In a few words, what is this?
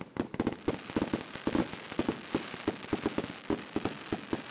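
firework cake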